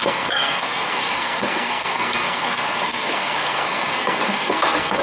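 Close-up eating sounds: a metal spoon scooping noodle soup and clinking against the bowl in scattered short clicks, with wet chewing.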